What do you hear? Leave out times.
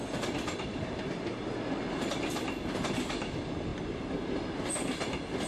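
Passenger train of coaches behind an electric locomotive passing close by: a steady rumble of steel wheels on rail, with repeated clicks as the wheels cross rail joints.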